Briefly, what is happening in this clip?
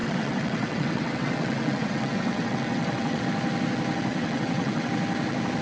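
Helicopter engine and rotor noise heard from inside the cockpit in steady flight: a dense rushing drone with a steady high whine and a lower hum, unchanging throughout.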